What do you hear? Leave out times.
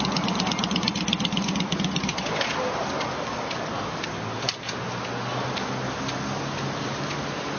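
Motorcycle engines running among city street traffic.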